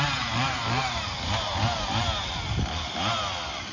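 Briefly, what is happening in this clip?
Gas chainsaw revving as it cuts into dead hackberry wood, its engine speed rising and falling under load in two bouts.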